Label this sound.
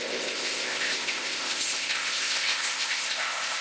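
water flow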